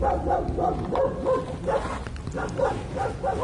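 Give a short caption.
A man sobbing.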